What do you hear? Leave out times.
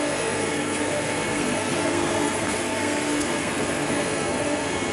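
eGen CR-Alpha pyrolysis unit's machinery running steadily, a mix of motor hum and mechanical clatter. Wood chips are tipped into the feed hopper a few times, each a brief rushing pour.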